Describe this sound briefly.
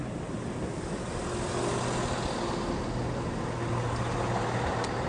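A train running through the station.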